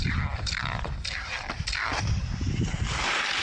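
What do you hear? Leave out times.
Cross-country skis and poles on a groomed classic track.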